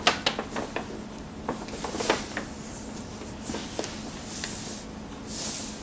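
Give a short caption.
Large paper road map being handled and lifted, its sheet crinkling and rustling in a run of crisp rustles.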